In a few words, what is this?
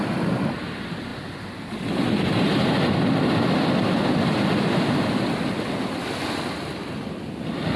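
ocean waves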